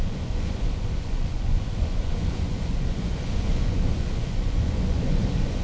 Soundscapes > Other
Foghorn sounding in the middle of the North Sea. Recorded from the rear of the ship, foghorn at the front.